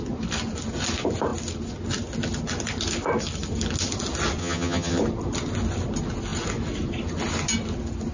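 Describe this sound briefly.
Hands unwrapping a mailed package: rustling and crinkling of packing material, broken by scattered sharp clicks and taps.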